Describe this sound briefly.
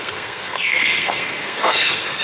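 Forest ambience.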